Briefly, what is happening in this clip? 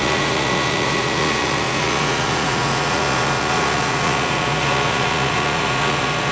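Blown film plant running: a steady mechanical drone with several steady whining tones.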